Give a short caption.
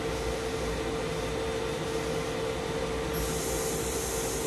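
Swistek RB20Y CNC Swiss lathe running under power, with a steady machine hum.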